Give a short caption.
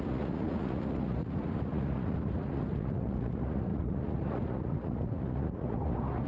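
Steady, loud wind rushing over a camera microphone carried by a skier moving fast down a groomed run.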